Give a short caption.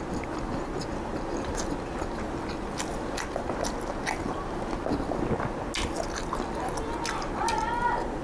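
Close-miked chewing and biting of bún đậu mắm tôm, with frequent sharp crunching clicks from fried tofu and other fried bites.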